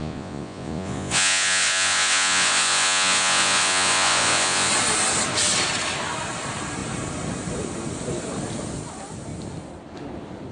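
Island Line Class 483 electric train (former London Underground 1938 tube stock) letting out a loud hiss of compressed air from its air system. The hiss starts suddenly about one and a half seconds in, holds for about four seconds, then fades away over the next few.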